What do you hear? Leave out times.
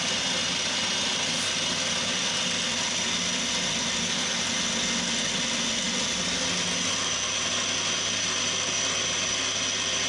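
Cormak ZX 7045 mill-drill running at a steady speed, a constant motor-and-gear hum with a high whine, while a drill bores holes in an aluminium plate.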